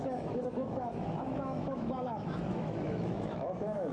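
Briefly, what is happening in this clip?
Several ketinting longtail racing boat engines of the 6–7 horsepower class running flat out, a continuous buzzing drone of overlapping engines whose pitches waver up and down.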